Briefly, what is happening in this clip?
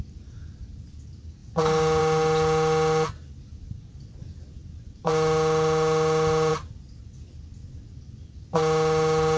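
Incoming phone call alert.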